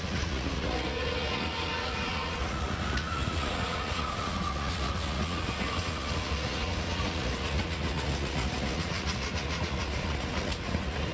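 Freight cars of a Canadian Pacific train rolling steadily past at a grade crossing: a continuous rumble with the clickety-clack of wheels over the rail joints. A faint high tone comes in from about three and a half to five and a half seconds in.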